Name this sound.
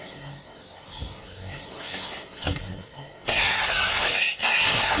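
power tool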